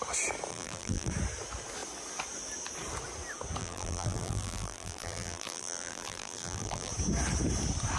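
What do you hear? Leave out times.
Footsteps on a dry, stony dirt trail, uneven and irregular, with brushing against dry scrub.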